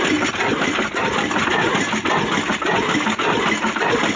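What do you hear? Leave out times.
Old 22 HP Ruston Hornsby single-cylinder horizontal diesel engine running steadily with an even, repeating beat.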